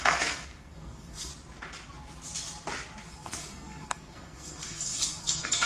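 Knife scraping and slicing a peeled shoot over a plastic basin: a series of short scraping strokes, with a sharp click about four seconds in, over a steady low hum.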